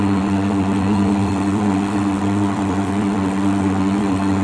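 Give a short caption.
Arçelik 5083 front-loading washing machine tumbling a wet, sudsy load in the wash phase: a steady motor hum under the noise of the turning drum.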